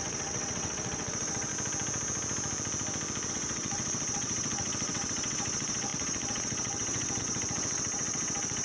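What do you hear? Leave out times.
Single-cylinder diesel engine of a two-wheel hand tractor running under steady load with a rapid knocking chug as it drags a leveling sled through a muddy rice paddy.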